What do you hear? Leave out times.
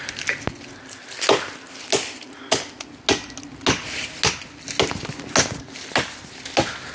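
Axe chopping into the trunk of a small standing tree.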